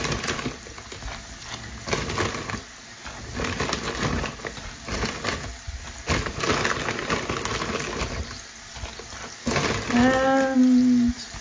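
Button mushrooms sizzling in a frying pan, with scattered small clicks as tagliatelle nests are dropped into a pan of boiling water. About nine and a half seconds in there is a short, wavering voice-like tone, and the sound cuts off suddenly just before the end.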